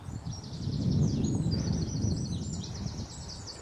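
A songbird singing fast runs of rapidly repeated high chirping notes, over a low fluctuating rumble.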